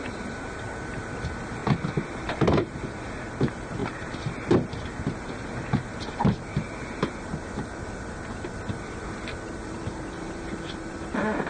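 A kitten and a golden retriever batting at a cat-teaser pompom: irregular sharp taps and thumps, several between about two and seven seconds in and a quick little cluster near the end, over a steady low hiss.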